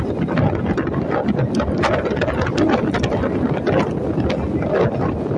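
Wind buffeting the microphone of a moving rider in uneven gusts, over a steady rumble of vehicle and road noise.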